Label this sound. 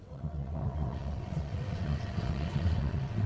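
ride car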